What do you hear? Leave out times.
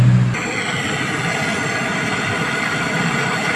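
Handheld gas brazing torch burning with a steady hiss as it heats the copper suction pipe joint on a freezer compressor for brazing.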